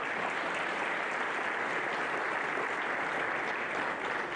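Crowd applause, a steady dense clapping that dies away at the very end.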